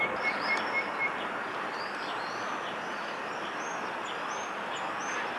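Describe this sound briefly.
Small birds chirping and calling over a steady background hiss.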